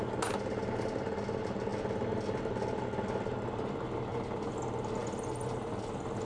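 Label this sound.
milling machine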